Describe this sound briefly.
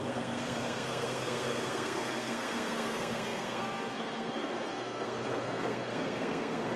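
Diesel freight locomotives approaching and growing steadily louder.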